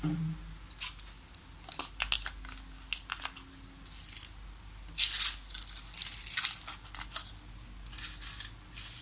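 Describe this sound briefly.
Crumpled foil chocolate wrappers crackling and crinkling as they are handled and spread out, in irregular bursts with sharp little clicks.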